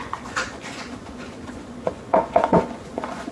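Dry pancake mix being scooped and poured from its cardboard box with a measuring cup: faint rustling and scraping, then a short cluster of clicks and scrapes about two and a half seconds in as the cup knocks against the box.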